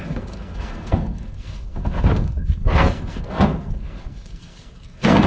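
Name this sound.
IBC tote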